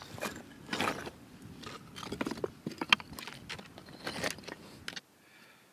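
Hiking boots crunching and scraping on loose rock in uneven steps, with the clicks of trekking pole tips on stone. The steps stop suddenly about four and a half seconds in.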